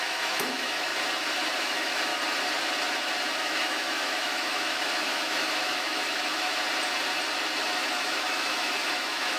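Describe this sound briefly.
Blanchard 18-36 vertical rotary surface grinder running under power, a steady machine hum and whine that holds even throughout.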